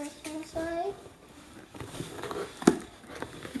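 A young child's voice briefly at the start, then scratching and tearing at a cardboard box's packing tape and flap, with a few sharp clicks, the loudest a little before three seconds in.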